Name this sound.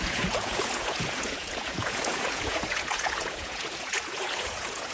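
water lapping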